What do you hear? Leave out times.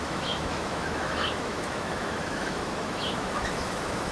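Small birds chirping.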